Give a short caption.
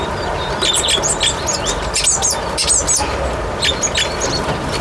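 Great tits at a feeder: scattered short high chirps and calls over a steady background hum.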